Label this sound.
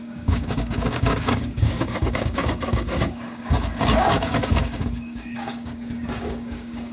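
cardboard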